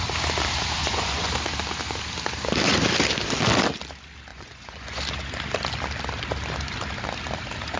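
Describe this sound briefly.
Steady light rain pattering close by, a fine crackling hiss.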